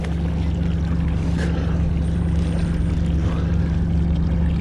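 A Mercury outboard motor running steadily at trolling speed, an even low hum with water washing past the boat.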